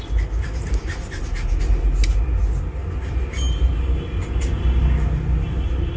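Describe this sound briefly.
Light scratching and clicking of a tool scraping glue residue off a phone's circuit board, over a steady low rumble.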